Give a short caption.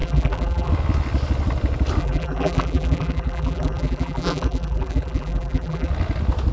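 Dirt bike engine running with a rapid, uneven beat.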